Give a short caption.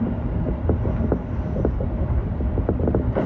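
JR West 321 series electric train running, heard from inside at the front of the car: a steady low rumble under many sharp wheel clicks over the rails.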